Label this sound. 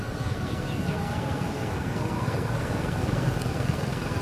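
rumble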